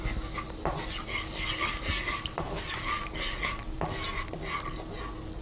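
Metal spatula stirring chilli powder frying in oil in a non-stick kadai: a faint sizzle and scraping, with three light taps of the spatula on the pan about a second and a half apart.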